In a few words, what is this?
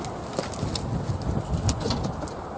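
drill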